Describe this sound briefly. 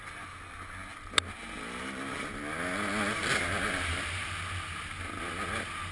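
KTM dirt bike engine revving up and down as the bike is ridden hard along a twisting trail, heard from a helmet camera over a steady rush of noise.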